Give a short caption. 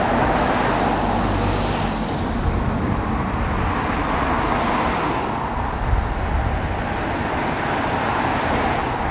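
Road traffic.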